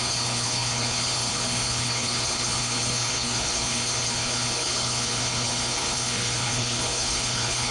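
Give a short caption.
2010 ICP Tempstar heat pump running in its defrost cycle: a steady low hum with a broad hiss over it, unchanging throughout.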